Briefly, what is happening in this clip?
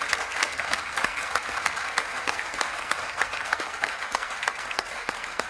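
An audience applauding.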